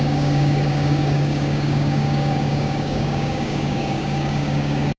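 Steady machine hum with a constant low drone, which stops abruptly about five seconds in.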